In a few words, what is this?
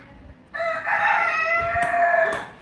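animal call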